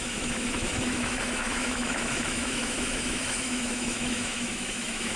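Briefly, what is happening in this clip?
Mountain bike running down a dirt trail: the rear hub's freewheel gives a steady buzz while the rider coasts, over the noise of tyres rolling on dirt and wind on the microphone.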